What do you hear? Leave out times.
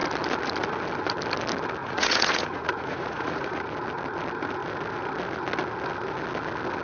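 Steady road traffic noise from cars and vans on the busy multi-lane road beside the cycle lane.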